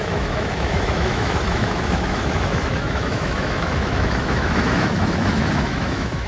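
Motorcycle riding along, heard through a helmet-mounted microphone: a steady rush of wind and road noise with the engine underneath, no clear pitch or revving.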